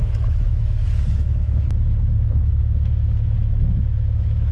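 Fishing boat's engine running steadily, a loud low rumble, with a couple of faint clicks over it.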